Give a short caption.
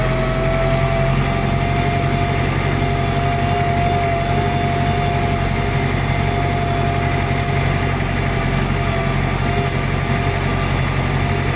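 IMT 560 tractor's diesel engine running steadily under load while pulling a disc harrow, heard from inside the cab.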